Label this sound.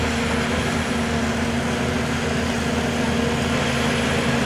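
bulldozer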